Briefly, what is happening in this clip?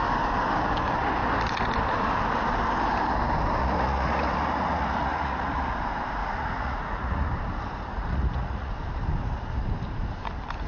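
Riding a bicycle along a city bike lane beside car traffic: steady rumble and road noise.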